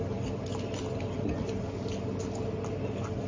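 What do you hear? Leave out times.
A person biting and chewing corn on the cob coated in toppings, with small wet mouth clicks over a steady low hum.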